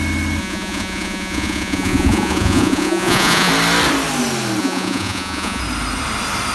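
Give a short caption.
1967 Buick Skylark's twin-turbo LS3 V8 running at a steady speed on a chassis dyno, with a steady high whine over the engine note.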